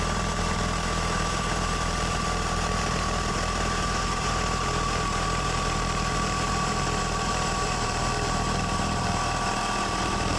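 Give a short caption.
Power drill boring through a house's exterior wall.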